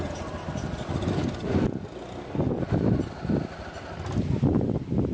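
A motorcycle engine running close by: steady and loud from just after the start, then rising and falling in several bursts.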